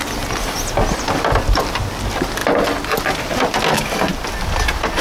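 Irregular crackles, scrapes and light knocks of a plastic fender flare being held and shifted against a car's front wheel arch.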